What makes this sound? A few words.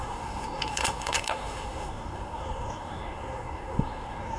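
air rifle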